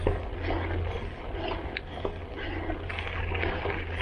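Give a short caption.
Gravel bike riding over a dirt and gravel road, heard from a handlebar-mounted action camera: tyres crunching and hissing over loose gravel, with a steady low wind rumble on the microphone.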